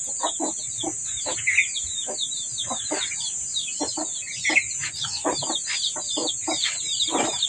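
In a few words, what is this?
chicken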